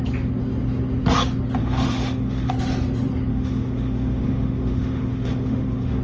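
A light metallic clink with a brief ring, then a few soft scattered handling sounds as pieces of cooked beef roast are picked up by hand and put into a dish, over a steady low hum.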